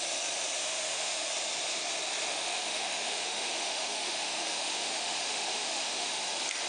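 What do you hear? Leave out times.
Pellet burner running: a steady, even blowing rush from its combustion fan and flame, with no change in level.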